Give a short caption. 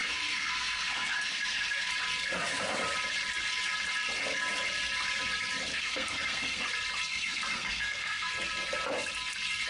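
Open wood fire burning under a pan of oil and kettles.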